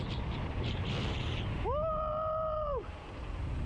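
Mountain bike rolling fast down steep rough concrete, with loud rumble from the tyres and wind buffeting the camera microphone. About two seconds in, a single long held whoop rises, holds for about a second, then falls away.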